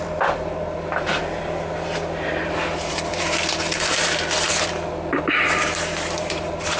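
Crumpled newspaper bundles bound with masking tape being handled and set in place, rustling and crinkling. A sharp knock comes under half a second in, and a couple of taps come about halfway through.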